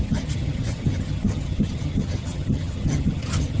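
Pen writing on paper, faint: light scratching strokes with about ten soft taps as the tip meets and leaves the page.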